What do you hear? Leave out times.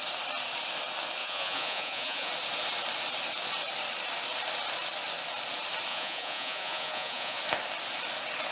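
Chicken and spring-onion skewers sizzling steadily on a hot nonstick grill plate while barbecue sauce is brushed onto them.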